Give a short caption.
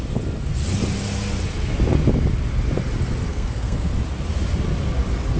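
BMW M3 E92's 4.0-litre V8 running at idle, with several brief louder swells in the engine and traffic sound over passing street traffic.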